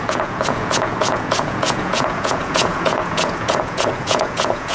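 Kitchen knife rocking through cabbage on a plastic cutting board, slicing it thin: quick, even chopping taps, about four to five a second.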